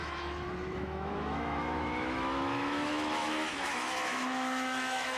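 Pilbeam MP87 single-seater racing car, with a 2-litre engine, revving hard under acceleration, its pitch climbing steadily. About four seconds in there is a brief break, and then the note comes back lower and steadier.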